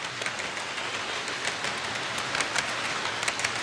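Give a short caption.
HO-scale model freight cars rolling past close by: a steady hiss of metal wheels on the track, with frequent clicks at the rail joints.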